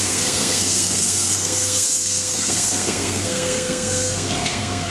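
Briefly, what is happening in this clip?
Diesel commuter train running through the station: a steady low engine drone under continuous wheel-and-rail noise. Short two-note signal tones sound over it on and off.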